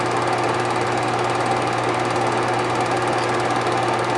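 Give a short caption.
Film projector running: a steady motor whirr and hum with constant hiss, unchanging throughout.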